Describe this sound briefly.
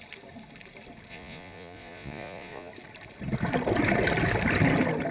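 Scuba diver breathing through a regulator underwater.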